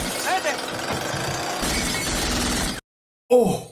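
Film soundtrack of a violent scene: a chainsaw running under shouting, with glass shattering as shots go through a mirror. The whole mix cuts off abruptly about three seconds in.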